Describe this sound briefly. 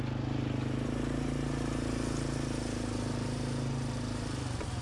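ATV (quad bike) engine running at a steady throttle, its note holding nearly level throughout, as the quad rolls along.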